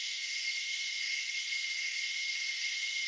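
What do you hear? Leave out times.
Cicada chorus.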